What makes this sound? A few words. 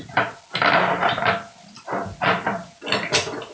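plastic toy pieces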